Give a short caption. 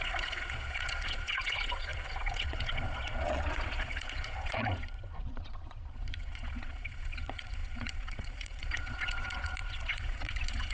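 Underwater sound picked up by a camera in a waterproof housing while snorkelling: muffled gurgling and sloshing water over a steady low rumble.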